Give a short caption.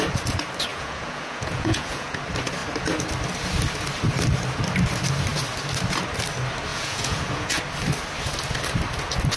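Plastic sleeve and card backing handled on a desk: scattered light taps, slides and rustles.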